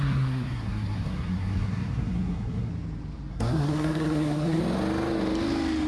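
Two Jeep Wranglers driving past one after the other, their engines rising in pitch as they accelerate away. The sound changes abruptly a little past halfway, when the second Jeep's engine comes in and climbs before holding steady.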